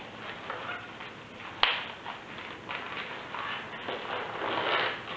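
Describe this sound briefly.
Latex modelling balloons (160 size) being handled and twisted by hand.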